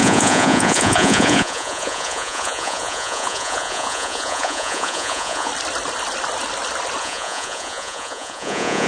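Water noise around an aluminium boat, with a few sharp knocks and clicks of fishing gear being handled. About one and a half seconds in it cuts off abruptly to a faint steady hiss. Near the end, the hum of a small outboard motor sets in and grows louder.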